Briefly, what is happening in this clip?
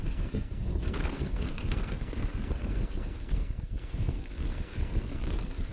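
Mountain bike rolling fast down a dirt trail: tyre rumble and steady rattling and knocking from the bike over bumps, with wind rushing over the microphone.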